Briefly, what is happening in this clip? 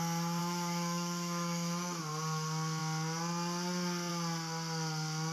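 Handheld petrol chainsaw running at high revs while sawing through a tree trunk, its engine pitch dipping and recovering several times as it loads in the cut.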